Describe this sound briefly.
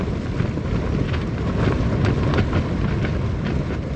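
Strong, gusting wind buffeting a Hilleberg Soulo BL tent from inside, a steady rumble of shaking fabric with a scattered patter of small hits on the flysheet.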